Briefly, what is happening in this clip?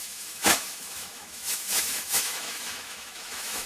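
Rubbish being handled during a clear-out: a series of short rustles and knocks.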